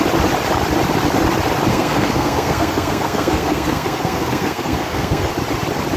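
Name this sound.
airflow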